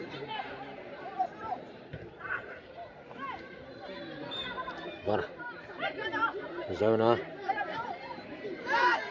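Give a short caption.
Several voices talking and calling out over one another.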